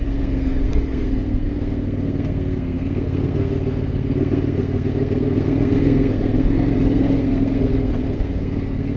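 KTM dual-sport motorcycle engine running at a steady cruising speed on a dirt road. A couple of sharp ticks come about a half and two and a half seconds in.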